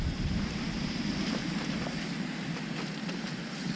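Wind buffeting the microphone in a steady low rumble, with the wash of surf behind it.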